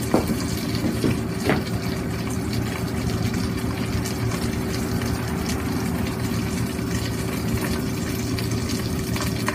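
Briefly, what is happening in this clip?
Food sizzling and bubbling steadily in a wok over a charcoal shichirin, with a few faint pops and clicks.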